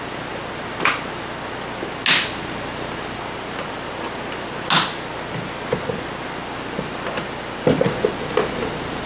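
Sharp clicks from handling a small wooden-cased radio: three separate clicks in the first half, the second and third the loudest, then a quick run of smaller clicks and taps near the end as a control on the side of the set is worked.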